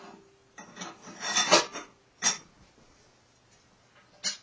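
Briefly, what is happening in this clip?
Metal clanks, clicks and a rasping scrape from a long steel bar or wrench working against a bare Nissan VQ30DE V6 engine and its mounting.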